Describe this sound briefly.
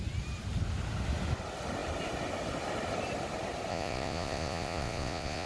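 Surf washing on a beach as a steady rushing noise.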